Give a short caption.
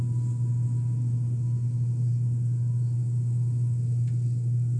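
Aircraft engines droning, heard inside the passenger cabin.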